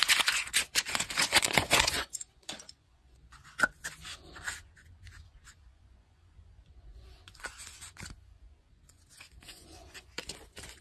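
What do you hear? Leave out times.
Kinder egg foil and paper wrappers crinkling and tearing as they are peeled and unfolded by hand, in crackly bursts with quiet pauses between.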